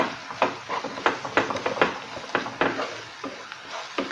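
Wooden spatula stirring and scraping chopped onions and garlic paste around a non-stick pan as they sauté, in quick strokes about three a second that thin out near the end.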